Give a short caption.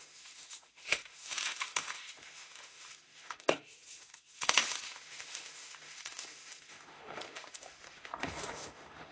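Gym chalk mixed with cornstarch being crushed and crumbled: irregular crunches and crackles, with quieter powdery crumbling in between.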